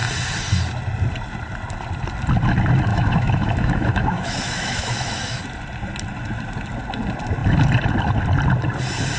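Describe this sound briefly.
Scuba regulator breathing close to the camera.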